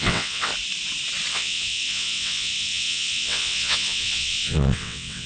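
Light knocks of split wood and stones being set down on the ground for a campfire, over a steady hiss, with a heavier thump about four and a half seconds in.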